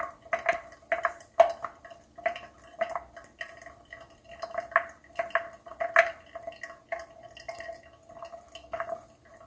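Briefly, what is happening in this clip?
Spoon stirring wet coffee grounds in a ceramic pour-over dripper.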